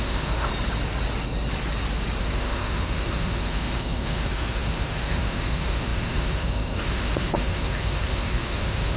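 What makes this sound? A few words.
insects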